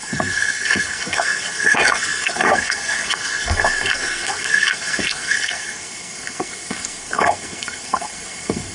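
Spinning reel on a jigging rod whirring with a steady high tone for about six seconds, among scattered sharp knocks and taps.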